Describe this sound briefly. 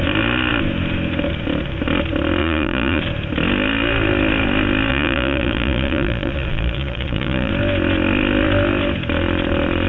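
KTM 250 XC-F four-stroke single-cylinder dirt bike engine running on the trail, its revs rising and falling constantly with the throttle.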